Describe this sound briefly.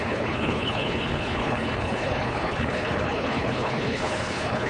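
Jet engines running steadily across the airfield.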